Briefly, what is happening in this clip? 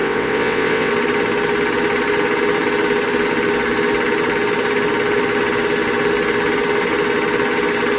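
Film projector running steadily: an even mechanical whir with a constant hum and no change from start to end.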